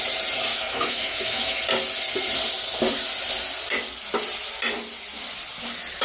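Shredded cabbage and chillies sizzling as they are stir-fried into sambharo, with a spatula knocking and scraping against the pan about once a second.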